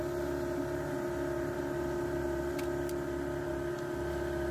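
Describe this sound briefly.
Tiller-steered outboard motor running at a steady speed as the small boat travels over the water.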